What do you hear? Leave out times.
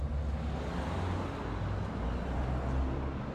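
Race convoy cars, team support cars among them, driving past one after another: engines running and tyres on the road.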